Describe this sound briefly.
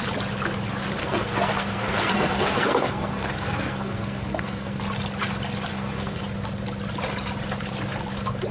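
Steady low hum of an idling boat engine, with water lapping and trickling against shore rocks.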